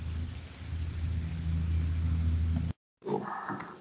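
A low, steady hum comes over a video-call line from an open microphone and cuts off suddenly about three seconds in. A brief voice-like sound follows near the end.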